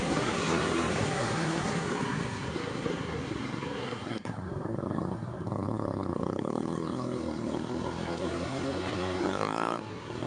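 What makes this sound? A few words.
truck engine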